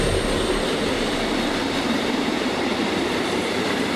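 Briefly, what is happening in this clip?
Freight train of tank wagons rolling past behind an electric locomotive: a steady rumble of wheels on rail.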